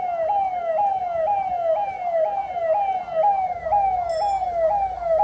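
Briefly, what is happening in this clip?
Police vehicle siren sounding throughout in rapid, repeating falling sweeps.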